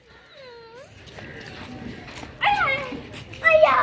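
A voice giving short calls, each sliding down in pitch: a faint one near the start, then two louder ones in the second half.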